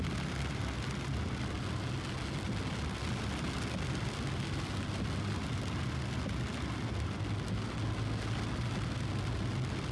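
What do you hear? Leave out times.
Heavy rain falling hard on a car's roof and windshield, heard from inside the cabin as a dense, steady patter. A steady low engine hum runs underneath.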